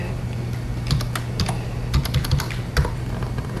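Computer keyboard typing: about ten quick key clicks in short runs between one and three seconds in, over a steady low hum.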